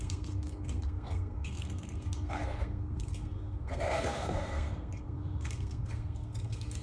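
A cardboard watch box is handled and set on a table: faint scattered light clicks and rustles, with a soft scuff about two and a half seconds in and a louder one about four seconds in.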